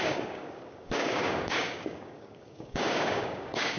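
Aerial fireworks going off close by: three loud bangs, at the start, about a second in and near three seconds, each trailing off into a fading crackle, with smaller pops in between.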